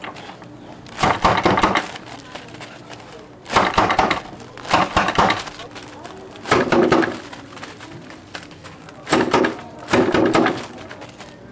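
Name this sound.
seaweed sheets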